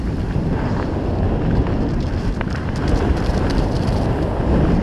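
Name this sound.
wind noise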